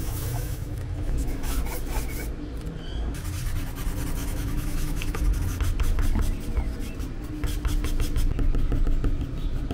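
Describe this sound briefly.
Charcoal and graphite pencil scratching on cardboard in quick hatching strokes, coming in dense runs of short strokes.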